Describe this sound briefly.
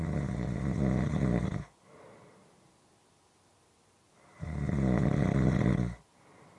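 Slow, steady snoring.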